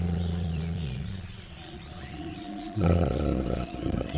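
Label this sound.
animal roar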